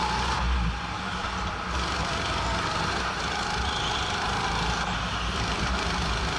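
Go-kart engine running under throttle, heard onboard with a heavy low rumble; the engine eases off briefly about half a second in, then pulls steadily again.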